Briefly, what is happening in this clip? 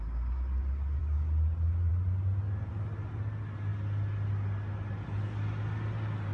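A road vehicle passing.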